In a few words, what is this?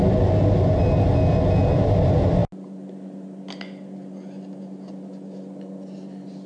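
laser cutter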